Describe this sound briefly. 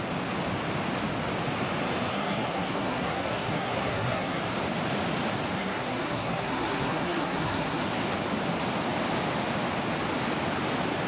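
Mountain torrent rushing steadily and loudly close by, an even wash of water noise.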